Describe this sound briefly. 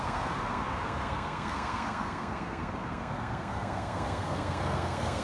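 Road traffic passing, the rush of several cars swelling and fading one after another.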